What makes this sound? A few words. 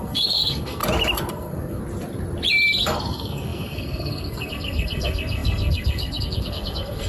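canary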